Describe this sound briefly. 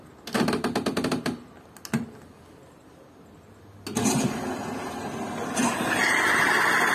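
Zanussi front-loading washing machine being started: the programme dial ratchets through a quick run of clicks.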